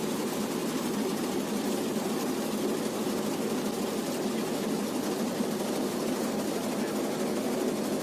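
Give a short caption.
Tractor diesel engine running steadily, driving a reaper through the PTO with its drive pulley spinning, engine speed creeping up a little.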